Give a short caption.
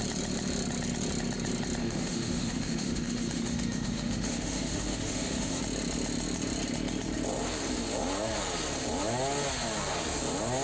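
Two-stroke petrol brush-cutter engine running, driving a homemade hiller's chain-and-sprocket transmission and spiked metal wheels.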